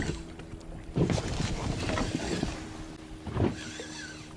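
A few dull knocks and clatters of gear in a small fishing boat, over a steady background hiss.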